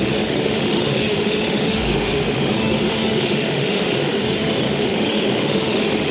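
Locomotive running as it moves slowly up to a coach for coupling: a loud, steady rumble and hiss with no clear tone. It starts abruptly and cuts off suddenly near the end.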